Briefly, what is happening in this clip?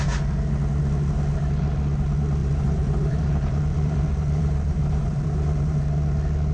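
Motorbike running at a steady cruising speed: a constant engine hum with road and riding noise, the level unchanging throughout.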